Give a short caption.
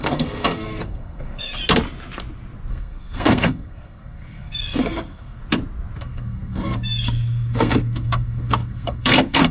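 Clicks and knocks of parts being handled inside a car door.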